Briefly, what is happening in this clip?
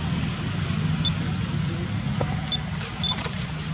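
Steady outdoor background of low rumble and high hiss.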